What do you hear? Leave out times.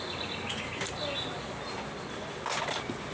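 Close mukbang eating sounds, chewing and mouth smacks.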